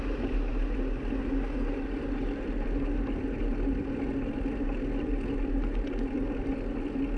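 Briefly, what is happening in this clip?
Steady travel noise from a moving action camera: wind rumbling on the microphone over an even drone with a steady low hum, without a break.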